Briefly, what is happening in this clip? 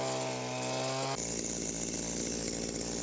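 Two-stroke petrol chainsaw running at high revs with a steady note.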